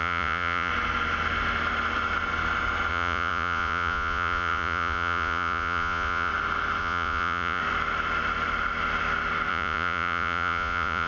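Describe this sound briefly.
Paramotor's Yamaha JR120 engine and propeller running steadily in flight, a loud, even drone.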